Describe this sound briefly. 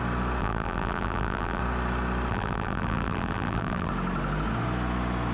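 Turbocharged four-cylinder engine of a 1997 2G DSM running just after a start, its note shifting up and down in pitch a few times as it is driven slowly out of the garage.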